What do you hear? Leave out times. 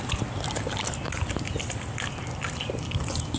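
A bulldog licking and biting at an apple: irregular wet mouth clicks and crunches at an uneven pace, over a steady low rumble.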